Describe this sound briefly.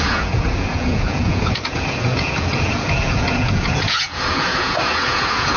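Motor-driven wood lathe running with a steady low rumble while sandpaper is held against a spinning wooden plate, giving a hiss.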